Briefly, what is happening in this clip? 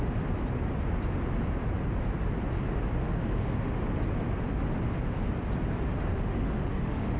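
Steady rumble of wind on the microphone over fast-flowing canal water, heaviest in the low end.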